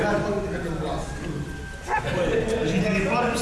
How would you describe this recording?
Des hommes discutent dans un café et des ouvriers travaillent le métal avec un marteau dans un atelier de ferronnerie. Son enregistré par Chahine et Loubna.